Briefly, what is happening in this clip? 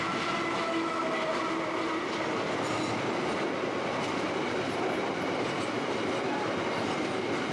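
A diesel-electric locomotive passes close by.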